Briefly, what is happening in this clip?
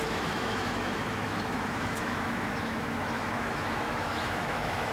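Steady outdoor road ambience, a hum of traffic.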